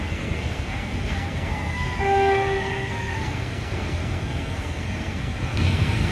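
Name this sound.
horn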